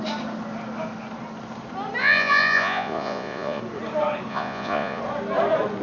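Scattered distant voices of players and spectators at an outdoor football game, with one high-pitched shout about two seconds in.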